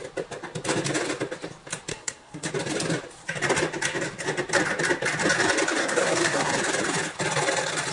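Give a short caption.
Small hacksaw cutting a small metal part clamped in a vise: back-and-forth sawing strokes in short spurts with pauses.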